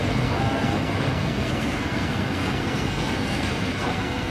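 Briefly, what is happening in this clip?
Container freight wagons rolling past at close range.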